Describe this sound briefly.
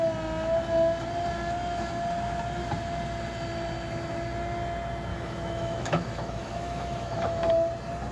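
JCB 3DX backhoe loader's diesel engine and hydraulics running as the backhoe digs soil and dumps it into a tractor trolley: a steady whine that dips briefly in pitch now and then over a low rumble, with occasional sharp clanks and knocks from the bucket and arm.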